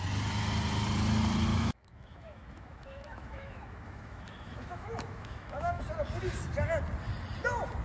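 A motor vehicle running close by with a steady hum and hiss, cut off abruptly about two seconds in. After that, quieter street sound with faint short voices.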